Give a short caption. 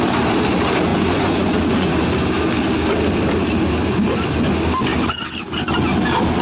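Dump truck with its bed tipped, unloading a load of rocks and dirt: a steady rumble of rocks sliding and tumbling out of the bed over the truck's running diesel engine.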